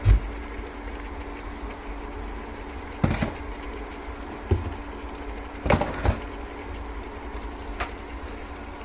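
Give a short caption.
Kitchen sounds while spices are being readied for a pot of mutton curry.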